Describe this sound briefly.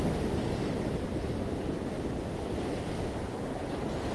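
Ocean surf breaking among rocks and washing up a sandy beach.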